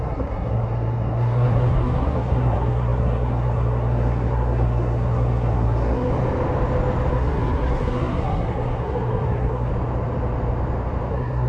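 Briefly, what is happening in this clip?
Diesel semi trucks (Peterbilt and Kenworth tractors) running steadily at highway speed, a low engine drone over road and wind noise.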